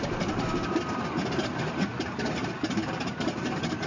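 Grumman TBM Avenger's Wright R-2600 fourteen-cylinder radial engine running on the ground, propeller turning, shortly after start-up while it is still smoking; a steady, even drone.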